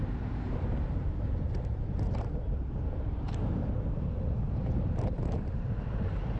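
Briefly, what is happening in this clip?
Steady rumble of wind and road noise on a bike-mounted GoPro's microphone during a bicycle ride along streets, with traffic going by and a few short clicks.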